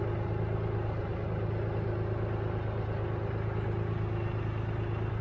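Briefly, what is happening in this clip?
Green John Deere-style compact tractor's diesel engine running from the driver's seat while hauling a round hay bale on the front loader.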